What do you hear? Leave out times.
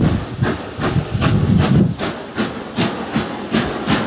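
LNER B12 class 4-6-0 steam locomotive No 8572, a two-cylinder engine, working a passenger train.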